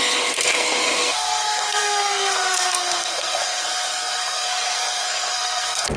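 A milling machine drill spindle fades out after drilling steel, with a couple of sharp clicks. Then come quiet, scattered small clicks and scrapes of a hand tap being turned with a tap wrench, threading a steel T-nut held in a vise.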